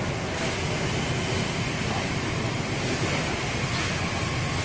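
A car fire burning, heard as a steady, loud rushing noise.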